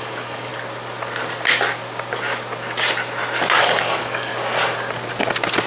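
Paper rustling and crinkling as it is folded by hand, in a few short scattered rustles, with a quick run of sharp ticks about five seconds in as the fold is pressed flat against a cutting mat.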